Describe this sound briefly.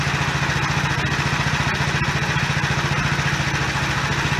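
Gravely Custom Convertible L8 walk-behind tractor's 7.6 HP engine running steadily at a constant speed, on a freshly installed carburetor with its governor bell crank adjusted to cure a high-revving problem.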